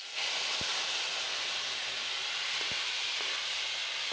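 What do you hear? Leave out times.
Cumin and turmeric paste mixed with water poured into hot oil in a steel wok.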